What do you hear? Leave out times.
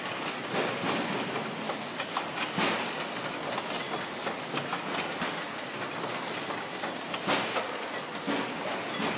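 ST036B automatic case-making machine for grey-board boxes running: a steady, dense mechanical clatter of quick clicks and knocks, with a few sharper knocks standing out.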